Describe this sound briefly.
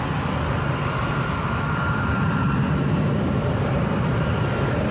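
F-35B Lightning II hovering on its F135 jet engine and shaft-driven lift fan.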